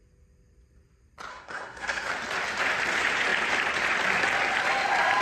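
Audience applause breaking out suddenly after a quiet pause about one and a half seconds in, building quickly to steady clapping, with a cheer near the end.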